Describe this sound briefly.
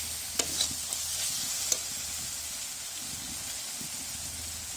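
Onions, tomatoes and masala sizzling as they fry in a kadai, with a steel spatula scraping and clicking against the pan as it stirs.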